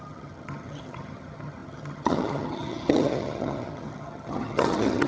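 Tennis ball thuds on a carpet court, echoing in a large indoor hall: faint ticks at first, then several sharper knocks in the second half.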